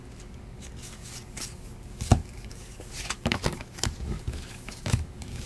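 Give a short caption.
Trading cards being handled: cards slid and flipped through in the hands and set down on the table, with quiet rustling and scattered sharp taps.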